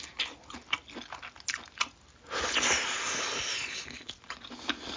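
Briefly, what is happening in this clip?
Close-miked biting, tearing and chewing of marinated grilled beef short ribs (LA galbi) as the meat is pulled off the bone with the teeth: quick, irregular crunchy clicks.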